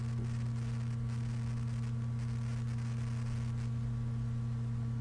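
Steady low electrical hum over faint hiss and crackle from a computer microphone recording with its noise suppression turned off.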